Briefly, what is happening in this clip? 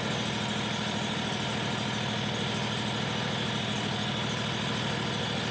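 Predator 670cc 22 hp V-twin engine running steadily with no exhaust fitted, freshly started on the bench, with a deep tone.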